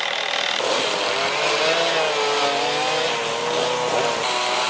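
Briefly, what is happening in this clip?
Chainsaws running at a carving site, their engines revving up and down as they carve.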